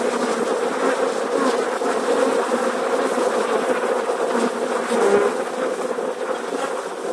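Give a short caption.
A swarm of thousands of honey bees buzzing in a steady, dense hum as they crowd and walk into a hive entrance.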